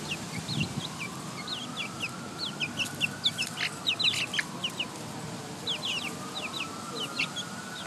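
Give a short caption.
Young chicks peeping: many short, high-pitched cheeps in quick runs.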